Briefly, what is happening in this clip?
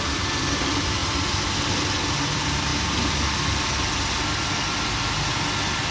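iRobot Roomba 880 robot vacuum running its cleaning motors.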